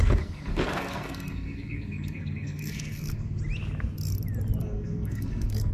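Songbirds calling: a rapid run of short, evenly repeated descending chirps, then a few rising and falling whistles. A steady low hum lies underneath, and a few knocks sound at the very start.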